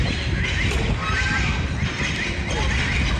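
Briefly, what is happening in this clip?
Birds at a pond calling in many short, overlapping calls, over a low steady rumble.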